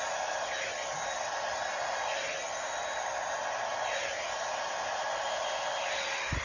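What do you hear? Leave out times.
Handheld hair dryer with a flat-face nozzle attachment blowing air.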